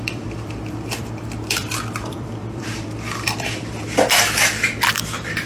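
Kitchen clatter as eggs are cracked over a bowl and a frying pan is handled on the stovetop: light clicks and taps, then a run of louder knocks and scrapes about four seconds in, over a steady low hum.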